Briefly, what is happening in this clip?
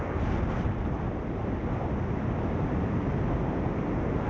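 Heavy wind buffeting the camera microphones of a tandem skydive in freefall, a steady rush with no voices.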